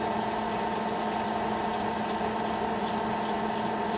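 Milling machine running under power while a spiral point tap in its drill chuck cuts a thread into a through hole: a steady machine hum with a higher steady tone above it, unchanging throughout.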